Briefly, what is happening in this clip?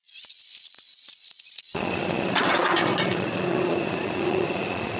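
Sped-up sound of rotted plywood being pried off a steel trailer frame with a pry bar: a rapid run of cracks, knocks and scrapes of wood and metal.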